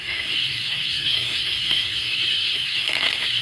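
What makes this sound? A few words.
insect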